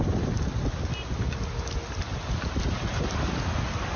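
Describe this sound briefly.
Heavy rain pelting down, a loud dense patter and hiss.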